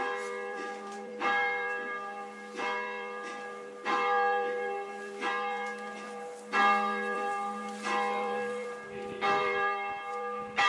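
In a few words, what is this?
church bell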